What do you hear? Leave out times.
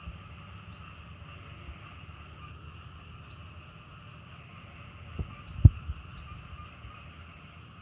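Steady chorus of insects chirring in two even bands.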